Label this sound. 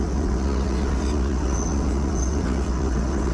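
background hum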